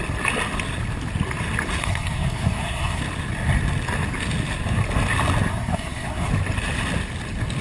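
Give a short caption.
Kayak paddle strokes: water swishing and dripping off the blades as they dip and lift.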